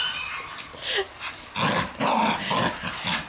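Shiba Inus growling in play as they tug on a rope leash between their teeth, in several short bursts, the loudest about one and a half seconds in.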